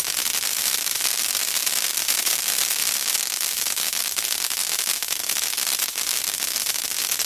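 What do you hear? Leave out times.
Zeus Orion Fountain firework burning with a continuous hiss and crackle of sparks, which starts abruptly as it catches.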